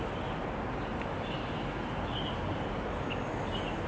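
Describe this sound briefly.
Outdoor ambience: a steady rush of background noise with small birds chirping over and over in short, high calls.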